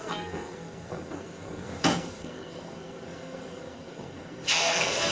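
A single light knock about one and a half seconds in, then, about four and a half seconds in, a sudden steady sizzle of malpua batter frying in hot oil in a kadai.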